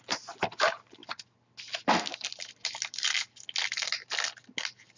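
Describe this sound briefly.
A foil trading-card pack wrapper crinkling and tearing as it is ripped open by hand, in a long run of irregular crackles.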